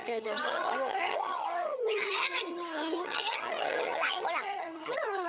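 Young children's voices talking and chattering over one another, with one long voice sliding up and then down about one and a half seconds in.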